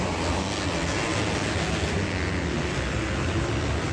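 Several motocross dirt bikes racing around an indoor arena dirt track, their engines revving together in a steady, dense wash of sound.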